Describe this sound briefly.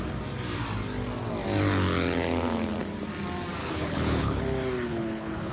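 Classic racing motorcycles passing one after another on the track, several in succession, each engine's pitch dropping as it goes by.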